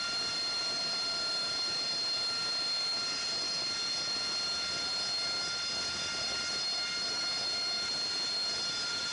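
AV-8B Harrier's Rolls-Royce Pegasus turbofan running at idle on deck: a steady jet whine, several high whistling tones over a rushing roar, holding even throughout.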